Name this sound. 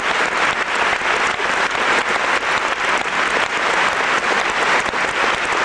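audience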